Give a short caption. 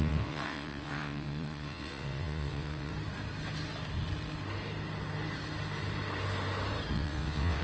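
Heavy diesel demolition machinery running with a steady low engine hum that swells under load at times, with a few sharp knocks and crunches.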